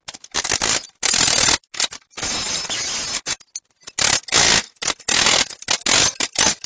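Angle grinder working on the cut edges of a steel body panel, heard as a string of short bursts of grinding noise, each starting and stopping abruptly.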